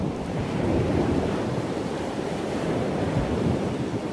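Steady rushing of ocean surf and wind, an even noise with no tone or rhythm.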